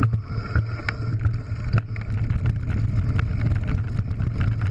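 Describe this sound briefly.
Mountain bike descending loose shale scree, heard from a bike-mounted action camera: a steady heavy rumble of wind and rolling on the microphone, with a constant rattle of tyres and stones crunching underneath.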